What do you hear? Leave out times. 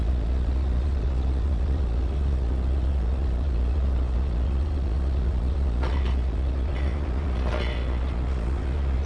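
Borewell drilling rig's engine running steadily under load: a loud, even drone with a deep hum.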